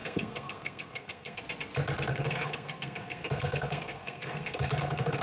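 Striking train of a Breguet carriage clock movement running on very little wind: faint, rapid mechanical clicking of the gear train, quickening into short spurts about one and a half, three and four and a half seconds in.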